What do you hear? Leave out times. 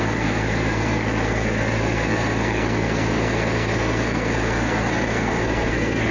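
BMW R1200 RT's boxer-twin engine running steadily at motorway speed, a constant low drone under an even hiss of wind and tyres on a wet road.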